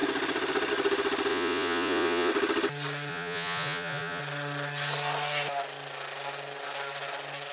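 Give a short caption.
A DeWalt jigsaw running and cutting through a hollow-core door panel, its blade stroking rapidly.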